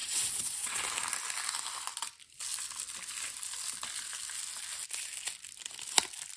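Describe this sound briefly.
Plastic bubble wrap crinkling and rustling as it is rolled around small crystal towers, with scattered light clicks.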